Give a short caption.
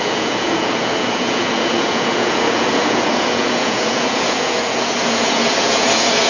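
Shinkansen bullet train running along the platform track past the listener: a rushing of wheels and air with a faint whine.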